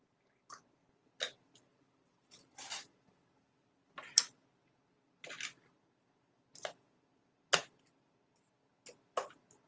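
Irregular sharp clicks and small knocks of hands handling a hard plastic cordless-drill battery housing and a screwdriver, about a dozen in all, the loudest two near the middle and about seven and a half seconds in.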